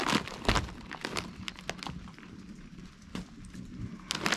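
Plastic Cheetos chip bag crinkling as it is handled and turned over, in irregular crackles, heaviest in the first second and again near the end.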